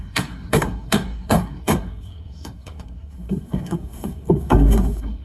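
Hammer striking the reused axle cap on the end of a wheel shaft, six sharp blows at about two and a half a second. Near the end a heavy thud as the plastic tote is laid down on the concrete.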